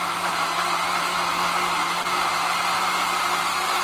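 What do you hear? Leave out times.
Countertop blender running steadily at high speed, chopping broccoli into a thick green juice.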